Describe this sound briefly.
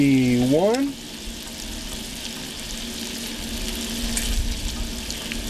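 Shrimp frying in olive oil in a cast-iron skillet on a charcoal kettle grill, giving a steady sizzling hiss.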